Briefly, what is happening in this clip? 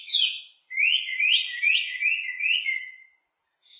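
Male Chinese hwamei (Garrulax canorus) singing.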